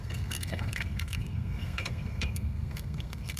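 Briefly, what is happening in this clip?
Size 6 Allen key loosening the pinch bolts of a BMX stem: irregular sharp metallic clicks and clinks as the key seats in the bolt heads, turns and is repositioned, over a low steady rumble.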